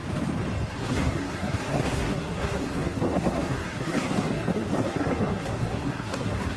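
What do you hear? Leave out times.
Long BNSF intermodal freight train of double-stack container cars and trailer flatcars rolling past. Steel wheels on rail make a steady rumble with repeated clicking.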